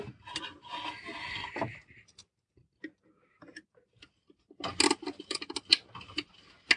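Small plastic parts being handled and rubbed, then, past the halfway point, a quick run of sharp clicks: nylon cable ties being pulled tight through their ratchet heads to fix a camera circuit board to its plastic mount.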